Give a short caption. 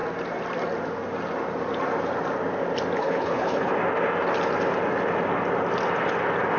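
Twin Pratt & Whitney R-1830 radial engines of a PBY Catalina flying boat running in a steady drone.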